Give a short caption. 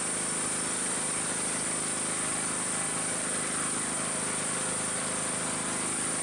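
Craftsman riding lawn tractor's four-stroke engine being started.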